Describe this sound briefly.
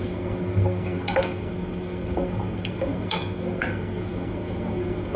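A steel spoon stirring a runny wheat-flour batter in a glass mixing bowl, knocking against the glass in sharp, separate clinks, about seven of them spread through the stretch.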